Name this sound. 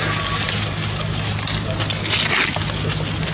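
monkey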